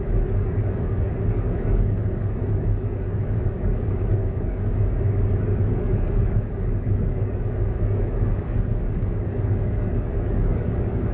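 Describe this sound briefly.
Steady low rumble of a car cruising at highway speed, heard from inside the cabin: engine and tyre road noise.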